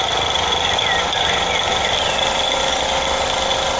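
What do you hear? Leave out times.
SteamCo STC01 model steam engine running steadily at speed: a fast, even mechanical beat with a steady hiss.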